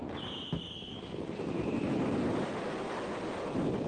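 Fireworks barrage: aerial shells and crackling stars bursting in quick succession, merging into one loud continuous rumble and crackle that starts abruptly and builds. A high whistle rises out of it about half a second in and lasts about a second.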